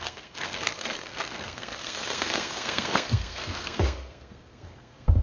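Clear plastic wrap crinkling as it is pulled off a rolled, compressed memory foam pillow. A few dull thumps follow in the second half, the last and loudest near the end.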